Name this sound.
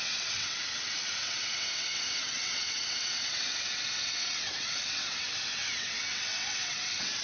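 drill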